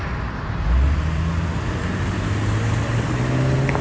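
A motor vehicle's engine over a steady outdoor rumble. Its low engine note comes in about half a second in and rises in pitch towards the end, with a short click near the end.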